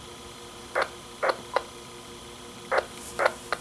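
Icom IC-R20 communications receiver running a band-scope sweep. Its speaker gives short bursts of radio noise in groups of three, the groups about two seconds apart, over a faint steady hum.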